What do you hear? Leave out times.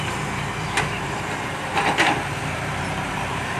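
Diesel engines of a Kobelco hydraulic excavator and a dump truck running steadily while the excavator digs and loads soil into the truck bed.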